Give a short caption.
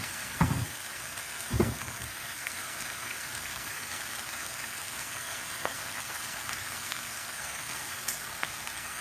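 Saltfish, shrimp and vegetable stir-fry sizzling gently and steadily in a skillet on low heat.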